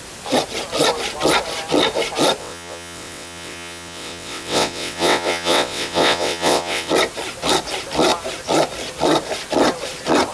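Hand saw cutting through a dead olive branch: quick back-and-forth strokes, about three a second, stopping for about two seconds after the first few and then going on.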